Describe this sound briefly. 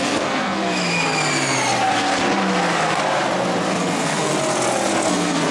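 A field of sprint cars racing laps, their V8 engines at high revs, the pitch falling again and again as cars pass by one after another.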